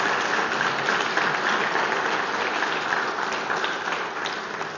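Congregation applauding, a dense patter of many hands clapping that tapers off near the end.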